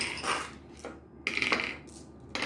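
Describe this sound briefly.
Glass marbles clicking as they are dropped one by one into the pits of a wooden gurpale (mancala) board, knocking against the marbles already there.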